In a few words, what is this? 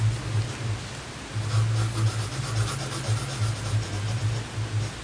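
coloured pencil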